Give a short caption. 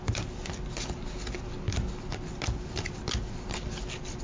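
Donruss basketball trading cards being thumbed through and flicked off a stack one at a time by hand, an irregular run of sharp card-on-card clicks and snaps, with a faint steady hum underneath.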